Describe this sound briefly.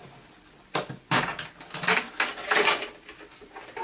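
Clicks and knocks of plastic and metal as PL-L compact fluorescent tubes are worked out of their sockets in a street-lamp head and the housing is handled.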